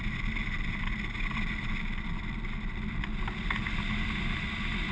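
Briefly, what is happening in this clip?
Wind rushing over a camera microphone mounted on a hang glider in flight: a steady buffeting noise.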